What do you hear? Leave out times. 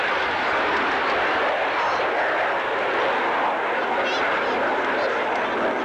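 Two jet fighters taking off together, a loud, steady roar of jet engines that goes on as they climb away.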